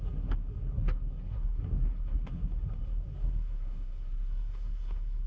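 Car driving at low speed, heard from inside the cabin: a steady low rumble of engine and road noise with scattered sharp ticks. The rumble evens out about four seconds in.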